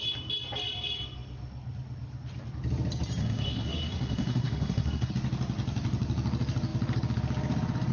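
An engine running nearby with a low, fast-pulsing rumble that grows louder about two and a half seconds in and drops back near the end.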